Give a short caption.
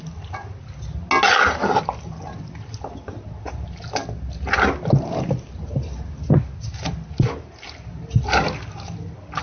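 A spatula scraping and clacking against a metal wok as spaghetti is tossed through a masala.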